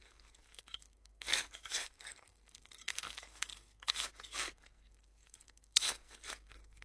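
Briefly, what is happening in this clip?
A digging tool scraping and scooping into soil with stones in it, in repeated short strokes at irregular intervals, sometimes in quick clusters.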